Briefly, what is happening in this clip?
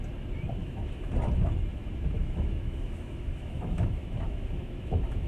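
Passenger train running along the track: a steady low rumble with irregular knocks and clatter from the wheels and carriage.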